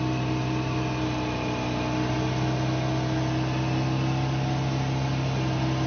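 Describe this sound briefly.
Old rubber-tired log skidder's diesel engine running steadily, heard from inside its open cab.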